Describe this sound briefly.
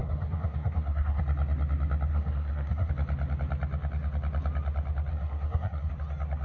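Heavy earthmoving machine's diesel engine running steadily with a rapid, even beat.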